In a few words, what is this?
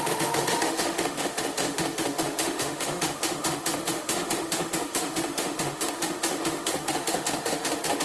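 embroidery machine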